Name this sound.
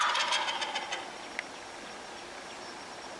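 wild turkey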